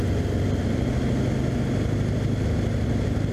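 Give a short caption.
Skyranger Classic microlight's engine and propeller droning steadily in flight, heard from inside the cockpit.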